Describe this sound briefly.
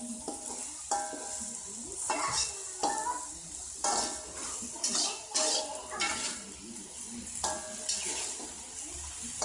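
Metal ladle scraping and knocking against a wok while stir-frying green beans and fish cake, each knock ringing briefly, at an uneven pace. A steady sizzle of the frying food runs underneath.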